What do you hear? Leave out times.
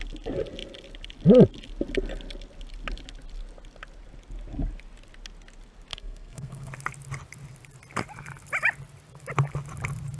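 Underwater sound picked up by a diver's camera: scattered clicks and crackles.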